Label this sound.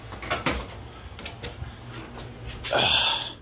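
car hood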